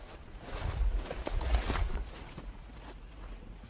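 Footsteps and rustling in grass close by, rising to a rustle for a second or so near the middle, with a few light knocks.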